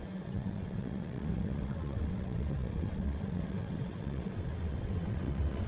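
Safari tram running steadily, heard from on board: a continuous low engine drone with a steady hum.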